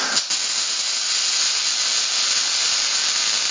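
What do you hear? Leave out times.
Electric arc welder laying beads on a steel square-tube frame: a steady hum.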